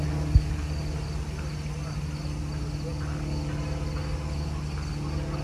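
Insects, crickets or katydids, chirping in a faint, evenly pulsing high trill over a steady low rumble, with one sharp click about half a second in.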